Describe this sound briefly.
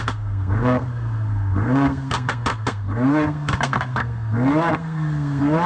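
Stock exhaust of a Mercedes-AMG A45.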